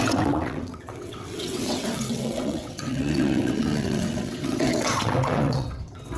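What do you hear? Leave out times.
Water running and splashing.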